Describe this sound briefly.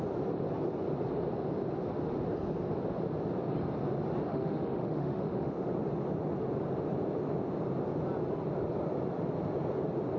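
The open-carriage tourist train of Postojna Cave running steadily on its rails, a loud continuous rail noise.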